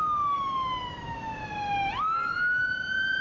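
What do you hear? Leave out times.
Siren of a pickup-chassis brush fire engine wailing as it drives past on an emergency (code 3) response.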